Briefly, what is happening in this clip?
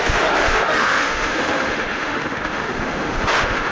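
Snowboard sliding and scraping over chopped-up, tracked snow, with wind buffeting the microphone.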